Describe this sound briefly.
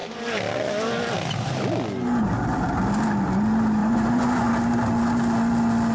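Rally car engine under hard acceleration.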